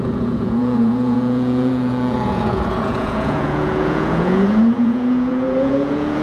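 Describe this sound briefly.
McLaren 720S twin-turbo 4.0-litre V8 running.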